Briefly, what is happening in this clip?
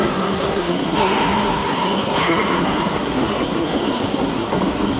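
Square pipe roll forming machine running, its gearbox-driven roller stations forming steel strip: a steady mechanical running noise with faint whining tones.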